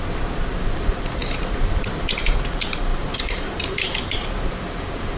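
Typing on a computer keyboard: a quick, uneven run of a dozen or so key clicks from about one to four seconds in.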